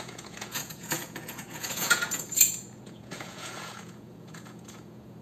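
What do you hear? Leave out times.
Coriander seeds shaken from a plastic bag into a stainless steel saucepan.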